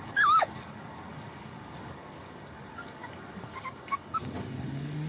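A dog gives one short, wavering whine that falls in pitch, about half a second in. A few faint clicks follow later.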